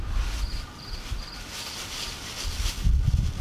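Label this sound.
cricket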